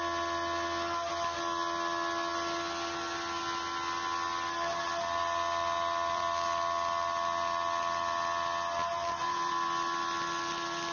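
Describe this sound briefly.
CNC milling machine cutting an aluminium housing under flood coolant: a steady spindle and cutter whine made of several held tones, over a hiss.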